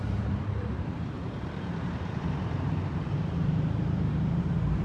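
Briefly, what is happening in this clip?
Road traffic.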